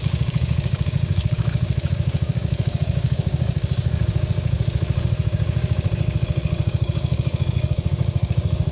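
A small engine running steadily, with a rapid, even low throb that does not change.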